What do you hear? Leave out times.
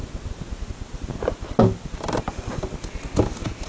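Handling noise: irregular small clicks and taps.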